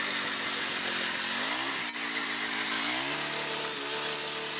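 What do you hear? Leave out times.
Leaf blower running steadily as it inflates a large balloon through its nozzle, its pitch dipping and coming back up several times.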